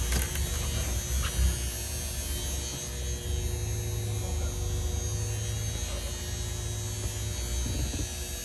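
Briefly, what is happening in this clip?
A steady low hum.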